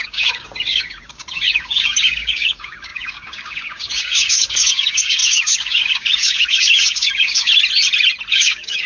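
A flock of budgerigars chattering and squawking, a dense high twittering that dips for a second or so about two and a half seconds in and then picks up louder again.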